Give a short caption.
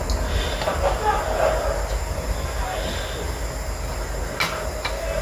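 Stout being poured from a glass bottle into a stemmed glass.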